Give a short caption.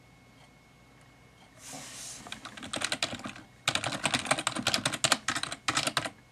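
Typing on a computer keyboard.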